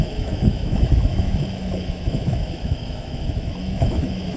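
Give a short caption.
Wind rushing over the microphone and water slapping against a small boat's hull at sea, with scattered knocks against the boat.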